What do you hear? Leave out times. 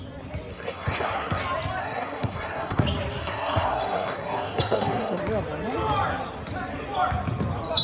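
Basketball being dribbled on a hardwood gym floor during a game, with indistinct shouting from players and spectators, echoing in a large gym.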